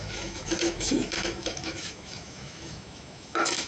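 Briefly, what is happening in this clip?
Crisp rustles and light clicks of cotton fabric being folded and creased by hand.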